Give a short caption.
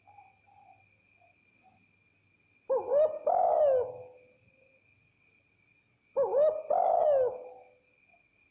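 Spotted dove cooing.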